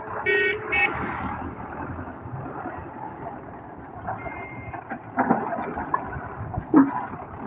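Russian-built tractor's diesel engine running under load while its front-loader bucket tips broken bricks into a trolley, the bricks landing with a clatter about five and a half and seven seconds in, the second the loudest. Two short horn-like beeps sound about half a second and a second in.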